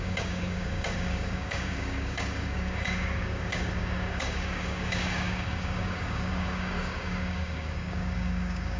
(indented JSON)
{
  "title": "Moscow, Izmailovsky Park - Building a pedestrian bridge",
  "date": "2011-07-10 21:28:00",
  "description": "Building, People, Street traffic",
  "latitude": "55.77",
  "longitude": "37.75",
  "timezone": "Europe/Moscow"
}